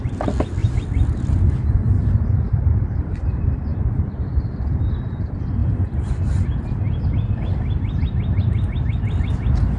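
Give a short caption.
Wind rumbling on the microphone.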